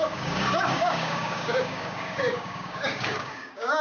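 Small motorcycle engine running at low speed as the bike rolls in, then cutting out about three and a half seconds in, with voices over it.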